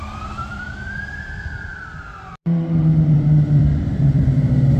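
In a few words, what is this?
siren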